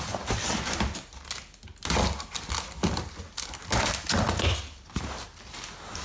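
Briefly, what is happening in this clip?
Large cardboard shipping box being opened by hand: packing tape ripped off and cardboard flaps torn and pulled open, with irregular thumps and crinkling of cardboard.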